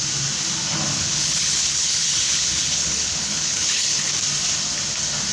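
Garlic and cumin seeds sizzling steadily in hot oil in a kadhai, frying until they turn red-brown. A light click about four seconds in.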